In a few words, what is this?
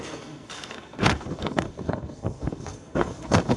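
clicks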